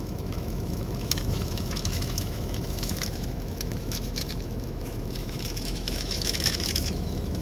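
Steady low rumble of a car driving on a snowy road, heard inside the cabin, with scattered light ticks and crackling, loudest a little before the end.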